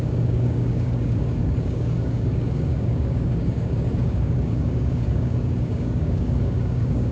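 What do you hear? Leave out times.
The ATR 72-500's twin Pratt & Whitney Canada PW127 turboprops and six-blade propellers at takeoff power, heard from inside the cabin during the takeoff roll.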